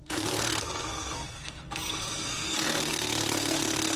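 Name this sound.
impact wrench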